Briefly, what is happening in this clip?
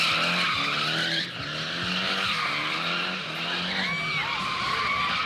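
Nissan S13 drift car's rear tyres screeching in repeated swells as it flicks side to side through the cones, the rear tyres almost bald. Its turbocharged SR20DET four-cylinder revs up and down beneath the screech.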